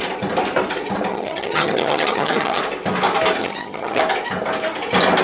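Hydraulic scissor lift table being pumped by its foot pedal to jack up the load on it: a run of irregular mechanical clicks and clanks with some squeaking, stopping at the end.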